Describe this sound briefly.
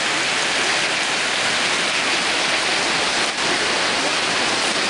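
Muddy floodwater from an overflowing stream rushing across a street, a steady hiss of running water.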